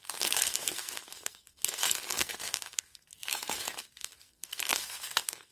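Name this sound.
plastic bag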